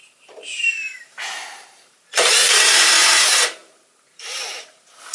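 Cordless drill-driver running in short bursts, backing out the screws that hold the hot-side cooling fan in a mini fridge. The longest, loudest run is about a second and a half in the middle, and a loud burst with a sharp knock comes near the end.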